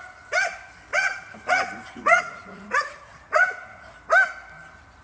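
Belgian Malinois barking repeatedly in an even rhythm, about nine sharp barks, a little under two a second. This is the dog barking at the helper at the blind, as in a bark-and-hold in protection training.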